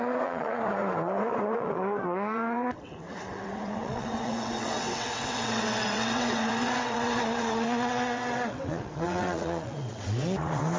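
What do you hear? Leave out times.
Rally car engines at full throttle on a gravel stage, revving up and dropping back through gear changes.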